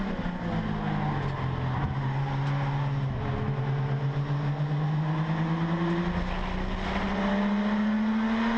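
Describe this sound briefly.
Saloon race car's engine heard from inside the cabin under racing load, its pitch rising and falling with the throttle.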